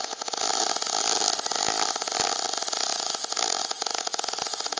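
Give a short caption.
Aluminium MIG welding arc from a MIG 250E welder, burning steadily as the aluminium wire feeds continuously: an even crackling hiss and buzz that does not break.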